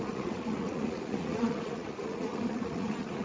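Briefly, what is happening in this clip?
Honey bees buzzing in numbers at the hive entrance: a steady, unbroken hum.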